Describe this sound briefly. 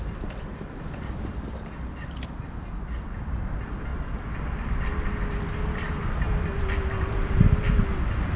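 A scooter rolling over paving stones: a continuous low rumble with many small rattling clicks.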